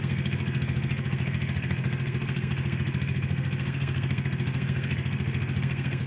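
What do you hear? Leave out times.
Engine of a motorized outrigger boat (pumpboat) running steadily under way: a constant low hum that doesn't change, with water splashing against the hull and outrigger.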